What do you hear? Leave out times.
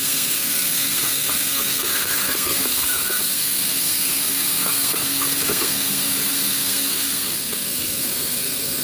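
Steady hiss with a faint low hum under it, the running background of a powered-up Haas VF-5SS CNC vertical mill, with a few faint ticks.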